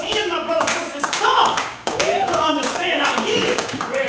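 A man speaking, punctuated by a dozen or so irregular sharp hand claps, in a reverberant room.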